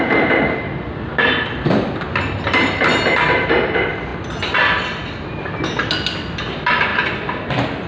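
Hand tools and manual-transmission parts knocking and clinking as the gearboxes are taken apart, a handful of sharp strikes with a short ring after each.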